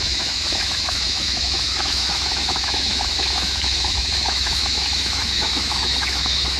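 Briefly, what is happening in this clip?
A steady high-pitched drone over a low wind-like rumble, with faint scattered small clicks.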